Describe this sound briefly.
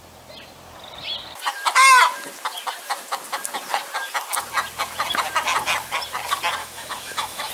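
Hens clucking.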